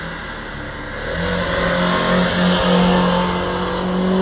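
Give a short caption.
Historic race cars accelerating hard uphill through a bend, their engine notes rising and dropping with each gear change. Two cars pass.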